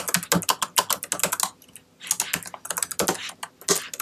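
Typing on a computer keyboard: quick, irregular keystroke clicks, with a short pause about two seconds in.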